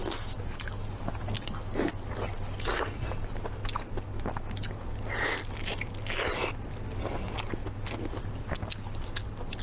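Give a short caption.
Close-miked eating sounds: a person biting into and chewing sticky glazed braised meat, with wet smacking and quick moist clicks throughout.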